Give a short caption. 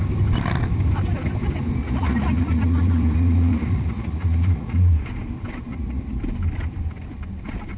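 Steady low rumble of a double-decker tour bus under way, heard from its upper deck, with engine drone and road noise and a few short knocks.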